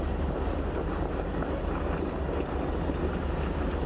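Pickup truck engine running hard under load while its wheels spin on mud and ice, with the truck in four-wheel-drive lock, straining to pull a trailer of over 13,000 lb.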